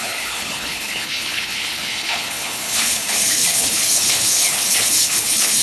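K'Nex roller coaster's motorized chain lift running: a steady plastic ratcheting clatter that grows louder about three seconds in.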